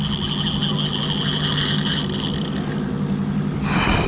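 Boat engine running steadily with a low, even hum, a thin high whine over it for the first couple of seconds, and a brief loud burst of noise about four seconds in.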